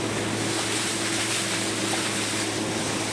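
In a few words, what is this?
motorboat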